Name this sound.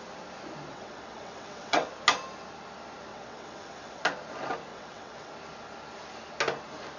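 kitchenware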